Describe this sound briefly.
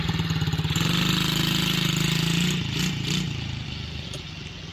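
Small youth dirt bike's engine running as it pulls away.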